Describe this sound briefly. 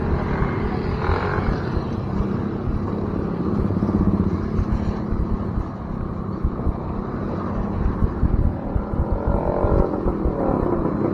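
Steady outdoor rumble of wind on the microphone and road traffic.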